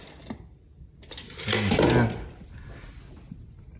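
Sharp knocks and clicks of a rule being handled and set down on a wooden floor, the two loudest knocks near the middle together with a brief muttered voice, then faint scratching.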